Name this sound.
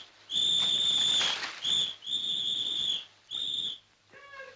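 whistle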